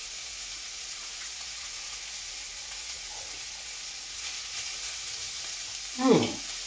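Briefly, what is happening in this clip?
Stir-fry sizzling steadily in a steel wok as it is stirred with metal chopsticks.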